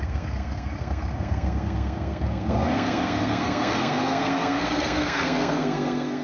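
Drag race car engines, first a loud, uneven low rumble at the starting line. About two seconds in, an engine note climbs sharply as a car launches and accelerates down the strip, then holds high and steady.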